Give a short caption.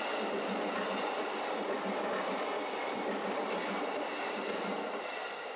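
Japanese level-crossing warning bell ringing repeatedly.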